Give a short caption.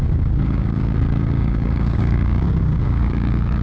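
Harley-Davidson Low Rider ST's Milwaukee-Eight 117 V-twin running under acceleration as the bike rides away.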